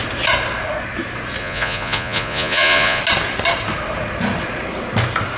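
Fillet knife cutting along a tautog on a wooden cutting board: a series of short scrapes and ticks as the blade works through skin and against the board, the loudest about half a second and two and a half seconds in.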